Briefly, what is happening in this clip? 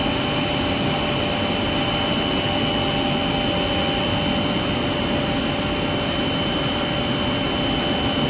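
Automatic glass loading machine running in a glass factory: a steady machine noise with a high whine, and a hiss that swells and fades in long stretches.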